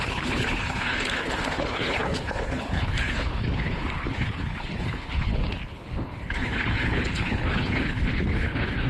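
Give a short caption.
Mountain bike ridden fast over dirt lines and a gravel track: steady wind noise on the camera's microphone mixed with tyre noise on dirt and gravel, broken by frequent knocks and rattles from the bike.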